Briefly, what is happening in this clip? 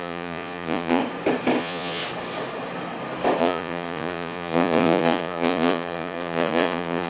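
Railway passenger coach rolling along the track: a steady running hum.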